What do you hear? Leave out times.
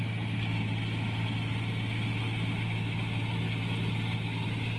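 New Holland 1545 combine harvester running steadily as it cuts rice: a constant, loud low engine hum with the noise of the machinery working above it.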